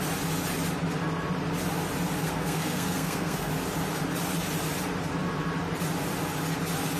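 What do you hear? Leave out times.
Automatic spray guns on a reciprocating spray-painting machine hissing steadily as they atomise paint over a rack of microphone bodies, over a steady low machine hum.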